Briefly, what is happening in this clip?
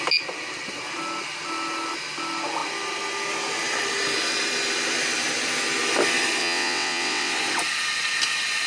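3D printer's cooling fans running steadily with faint stepper-motor tones while the print is paused.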